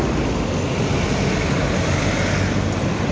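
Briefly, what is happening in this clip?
Steady road traffic noise from cars, vans and a jeepney driving past on a multi-lane road.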